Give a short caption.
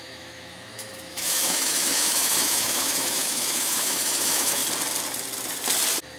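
Vacuum cleaner sucking up a pile of crunchy debris.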